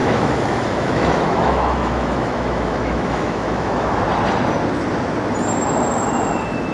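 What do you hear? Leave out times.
Outdoor street noise.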